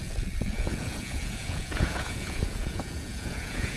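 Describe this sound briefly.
A mountain bike rolling down rock and dirt trail, with the rear hub's freehub ratcheting as the rider coasts, under the rumble of the tyres and irregular knocks and rattles of the bike over the rock.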